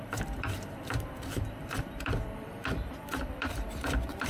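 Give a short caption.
Kitchen knife chopping garlic on a cutting board.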